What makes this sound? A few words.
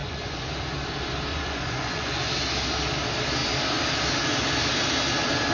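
jet engine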